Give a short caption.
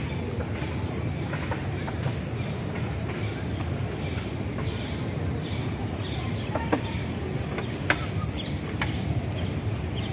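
Steady, high-pitched insect trilling, with a few short chirps scattered through it.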